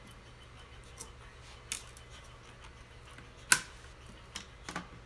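A few sharp clicks and taps from a screwdriver and screws being worked on a TV's sheet-metal chassis during screw removal. One click about two-thirds of the way through is much louder than the rest. A steady low hum lies underneath.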